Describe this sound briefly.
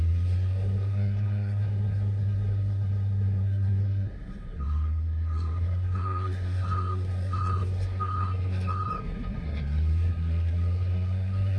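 Diesel engines of a dump truck and a small Komatsu bulldozer running.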